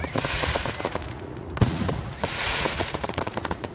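Fireworks shells bursting overhead: a loud bang a little under two seconds in, with dense crackling after each burst.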